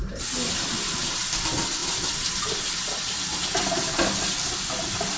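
Kitchen faucet running into the sink, a steady rush of water that comes on about half a second in.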